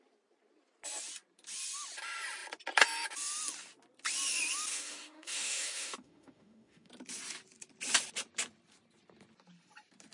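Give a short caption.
Cordless drill driving screws into wooden curtain-rod brackets in a series of short bursts, the motor's whine rising and falling as the trigger is squeezed and released.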